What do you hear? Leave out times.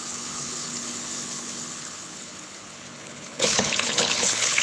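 Sliced onions frying in oil in a pot, a steady quiet sizzle.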